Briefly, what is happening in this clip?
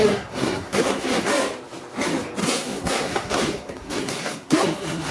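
Handsaw cutting through a plastic PVC ceiling panel.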